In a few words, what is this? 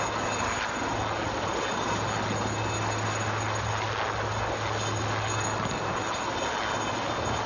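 helicopter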